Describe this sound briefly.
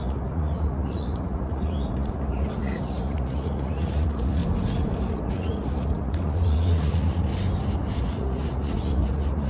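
Tissue rubbing over a small dog's face and fur as its eye is wiped clean, over a steady low rumble.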